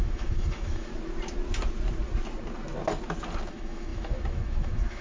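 Low rumble of handling noise on the microphone as the camera is moved, with a few light clicks and knocks as multimeter test leads and cords are handled; the sharpest click comes about two and a half seconds in.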